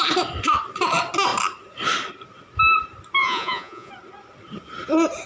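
A baby laughing in short, repeated bursts, with a few higher-pitched calls in the middle.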